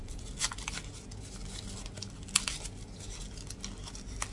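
A thin plastic film and paper screen protector for a smartwatch being peeled and crinkled by hand: scattered small crackles, the sharpest a little past halfway, over a faint steady low hum.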